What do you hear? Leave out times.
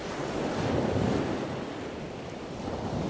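Small ocean waves washing onto a sandy beach, the rush swelling and easing a few times, with wind buffeting the microphone.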